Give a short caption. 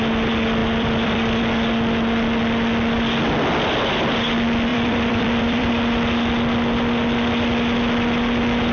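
Honda CBR600RR inline-four engine running at a steady cruise, its pitch rising slowly as the bike gathers speed, under heavy wind and road noise on the microphone.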